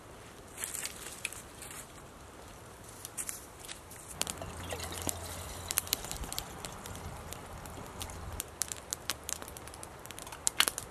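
Campfire crackling, with scattered sharp pops of burning wood.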